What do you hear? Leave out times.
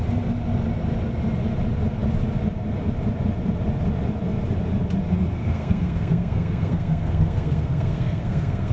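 Detroit Diesel 6V92TA two-stroke V6 diesel of a 1985 GMC RTS transit bus running with a steady drone.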